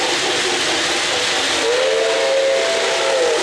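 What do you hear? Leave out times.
O-gauge three-rail model trains running on the layout's track: a steady rushing rumble of wheels and motors.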